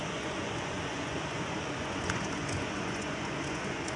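Steady rushing background noise of a tanker ship's machinery on deck, with a few faint taps.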